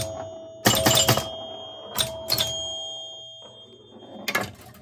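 1970 Gottlieb Batter Up electromechanical pinball machine in play: pop bumpers and solenoids snap sharply several times, some in quick clusters, and each scoring hit rings the machine's bell, whose tone fades slowly over a few seconds.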